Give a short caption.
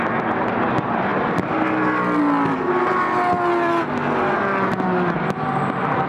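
Endurance race cars running at speed around the track, several engine notes overlapping and sliding in pitch as the cars pass one after another. Sharp firework bangs crack over them now and then.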